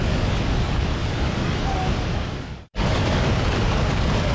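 Steady roar of rushing water from Ban Gioc Falls, an even, dense rush. It cuts out for a moment about three seconds in, then comes straight back at the same level.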